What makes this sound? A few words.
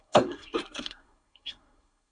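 sink water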